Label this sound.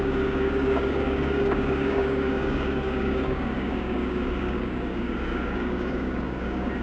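motor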